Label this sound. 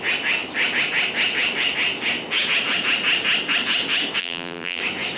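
magpie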